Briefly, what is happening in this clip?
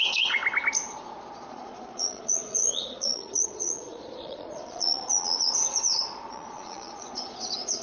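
Birds chirping and calling.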